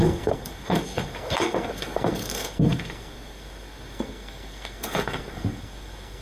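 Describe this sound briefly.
Box packaging handled on a table.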